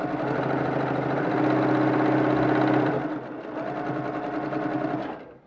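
Brother PQ1500SL straight-stitch sewing machine running, stitching through fabric at speed. It runs loudest around the middle, eases off briefly about three and a half seconds in, picks up again and stops just before the end.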